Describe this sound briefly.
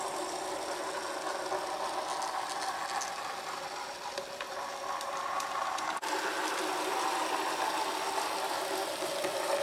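Bachmann 009 narrow-gauge Mainline Hunslet model locomotive running round a tight oval of track, hauling small V-tippler wagons. The small electric motor and wheels make a steady whirr and rattle that swells and fades as the train comes near and goes away, with occasional light clicks.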